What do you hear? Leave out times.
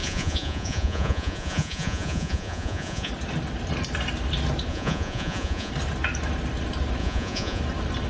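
Battered cauliflower pieces deep-frying in hot oil in a stainless steel saucepan: a steady sizzle full of small crackles and pops, turned now and then with a slotted spoon.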